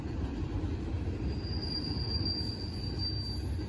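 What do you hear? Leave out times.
Double-stack intermodal freight train's container well cars rolling past, a steady low rumble of wheels on the rails.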